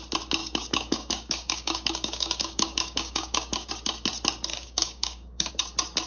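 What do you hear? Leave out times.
Metal hand whisk beating eggs (whipped whites with the yolks) in a bowl.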